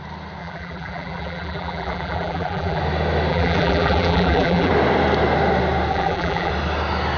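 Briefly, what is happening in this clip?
Snow plow truck pushing snow with its front blade as it approaches, passes and pulls away: a heavy truck engine running under a rushing hiss of snow thrown off the blade.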